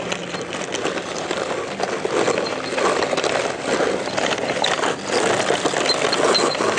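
Toy bulldozer's plastic tracks and blade grinding through loose gravel: a dense, continuous crunching and scraping with many small clicks of stones.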